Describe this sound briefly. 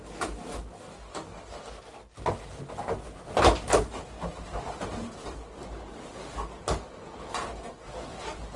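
Latex balloons squeaking and rubbing against each other as balloon clusters are handled and fitted onto a balloon ring.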